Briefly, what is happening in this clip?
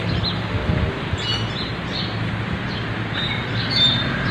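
A road vehicle passing.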